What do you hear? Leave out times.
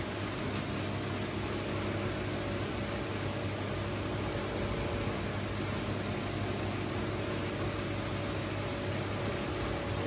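Industrial shredder running empty.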